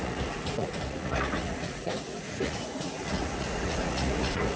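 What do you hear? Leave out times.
Carriage of a heritage steam train running along jointed track, heard from an open window: a steady rumble of wheels on rail, with irregular sharp clicks and clunks from the rail joints and points.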